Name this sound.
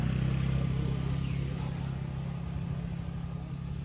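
vehicle engine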